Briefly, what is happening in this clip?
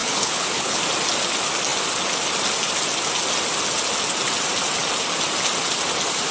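Steady rain falling: an even, unbroken hiss of drops that neither swells nor fades.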